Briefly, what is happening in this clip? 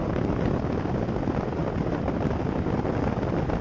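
Steady wind buffeting the microphone of a camera mounted on the outside of a moving car, over tyre and road noise on wet asphalt.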